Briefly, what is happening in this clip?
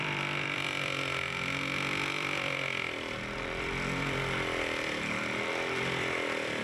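Bench grinder motor running with a rubber shock-absorber bushing held against its grinding wheel to trim it down. The steady hum wavers up and down in pitch again and again over a grinding hiss.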